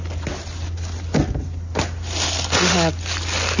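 Packing paper rustling and crinkling as gloved hands dig through a cardboard box, with two sharp knocks, about a second and a half and two seconds in.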